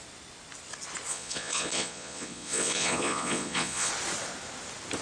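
A few sharp clicks and knocks of wooden toy trains being handled and set down, with a soft rustle about four seconds in.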